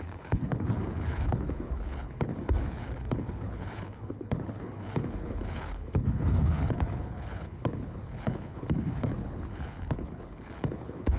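Aerial fireworks bursting in a steady run of sharp bangs, roughly one every half second, over a low rumble of booms.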